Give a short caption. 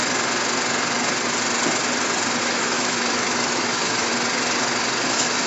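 Film projector running: a steady mechanical whir and hiss with a low hum, starting abruptly as it begins and holding even, with the film's blank leader giving no soundtrack yet.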